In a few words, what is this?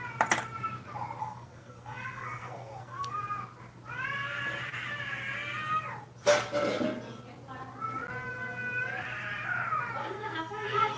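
animal call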